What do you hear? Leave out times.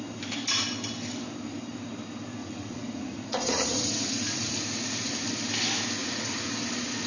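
Sliced onions going into hot oil in an aluminium pot: a few knocks against the pot.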